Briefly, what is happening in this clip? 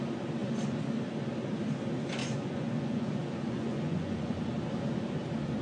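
Steady cabin running noise of a cable-hauled Doppelmayr Cable Liner people-mover car gliding along its guideway, with a low hum.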